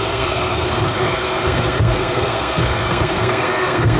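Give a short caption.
Small handheld soldering torch hissing steadily as its flame heats a silver ring to flow solder into a void in the shank, with a few light taps early on.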